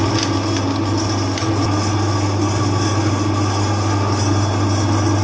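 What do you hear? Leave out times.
Electric meat grinder running steadily, its motor giving a constant low hum, as the auger grinds macarons and forces the paste through the cutting plate.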